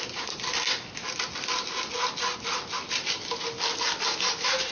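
80-grit sandpaper rubbed back and forth by hand over the cut end of a PVC sink-trap pipe: a steady run of quick, scratchy strokes, several a second. The cut edge is being smoothed so that hair will not catch there and clog the trap.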